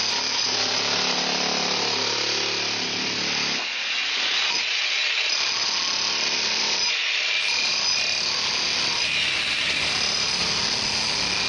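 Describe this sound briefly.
Corded electric drill boring into a tiled floor, running in long stretches and stopping briefly several times.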